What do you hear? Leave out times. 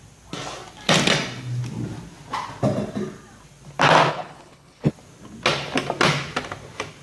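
Irregular sharp plastic clicks and knocks from a laptop and small tools being handled and set down on a desk.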